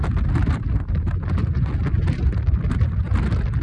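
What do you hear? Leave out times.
Strong wind buffeting the microphone: a loud, ragged rushing rumble that rises and falls with the gusts.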